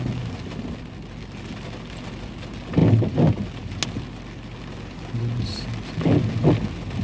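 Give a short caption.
Steady rain drumming on a car's windshield and roof, heard from inside the cabin.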